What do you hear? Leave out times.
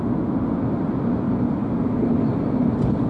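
Street traffic with passing vehicles.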